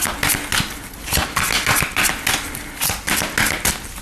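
A deck of oracle cards being shuffled by hand: a quick, irregular run of small card-on-card clicks and slaps.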